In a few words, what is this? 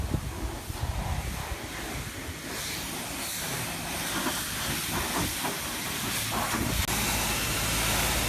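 skateboard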